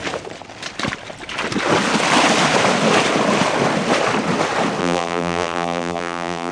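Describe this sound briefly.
Water splashing as a person wades quickly through shallow lake water in chest waders.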